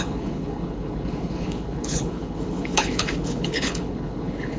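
Metal fork and knife cutting grilled chicken breast on a plate: a sharp click just after the start, then a run of short knife scrapes against the plate from about two to four seconds in.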